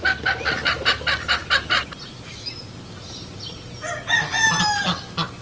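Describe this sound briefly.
Poultry calling outdoors: scattered chirps.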